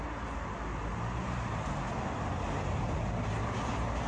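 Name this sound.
vehicle engine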